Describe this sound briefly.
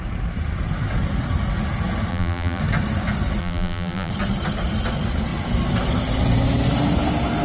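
A pickup truck's engine running as it drives off along a dirt track.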